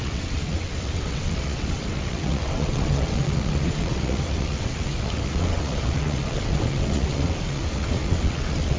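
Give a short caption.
Heavy rain falling steadily, with a deep, continuous rumble of thunder underneath.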